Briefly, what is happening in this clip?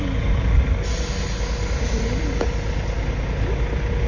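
Bus engine running with a steady low rumble and a faint hiss over it.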